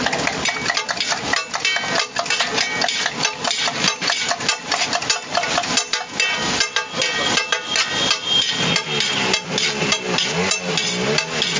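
Metal spatula knocking and scraping against a large flat griddle as a big heap of egg fried rice is scooped, tossed and mixed. The knocks come in quick, irregular strokes, several a second.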